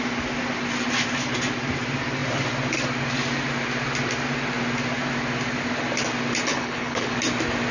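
Sharp light clicks and taps from a metal motorcycle top box being handled and its base fittings worked, a few early and a quick cluster of about five a little past the middle, then dull bumps near the end. Under them runs the steady hum of an electric fan.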